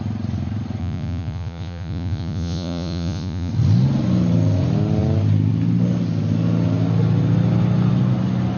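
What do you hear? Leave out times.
Suzuki Jimny engine pulling up a muddy off-road climb.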